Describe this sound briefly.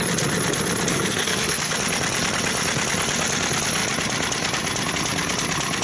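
Vintage Kyowa-type medium-speed stationary farm engine running steadily, its firing making a fast, even beat with no break.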